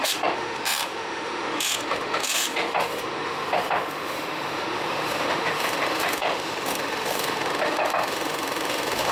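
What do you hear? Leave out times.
Wood lathe running with a steady hum.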